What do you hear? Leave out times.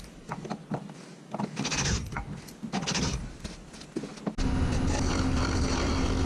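Clicks and knocks of metal lathe-fixture parts being fitted around a burl-and-resin blank, with short runs of a cordless drill driving the fixture's screws.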